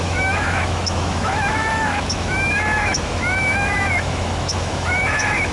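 Predator call playing a repeated animal distress cry to lure coyotes: short, wailing, arched cries, roughly one a second.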